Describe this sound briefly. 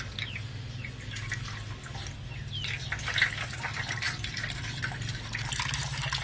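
Green juice squeezed from a cloth-wrapped cow stomach trickles and drips into a metal basin, splashing and bubbling continuously. A steady low hum runs underneath.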